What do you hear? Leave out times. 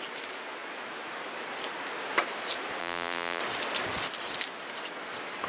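An onion cut with a knife on a wooden cutting board and its dry, papery skin peeled off by hand: scattered sharp taps and short crackles over a steady rushing background noise.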